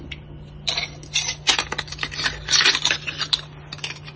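Fillet knife blade scraping and clicking against the inside of a geoduck's shell as it cuts the meat free: a quick, irregular run of small clicks and scrapes, then one sharp click near the end.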